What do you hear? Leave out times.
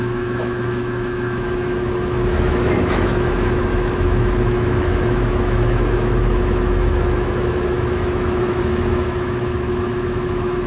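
Steady electrical hum with several fixed tones.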